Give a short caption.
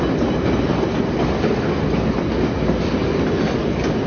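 Freight train wagons rolling steadily past on the rails: a continuous rumble of steel wheels on track, with occasional clicks.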